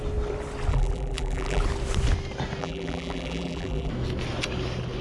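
Steady low drone with gusts of wind rumbling on the microphone, about half a second in and again near the middle, and a few sharp clicks.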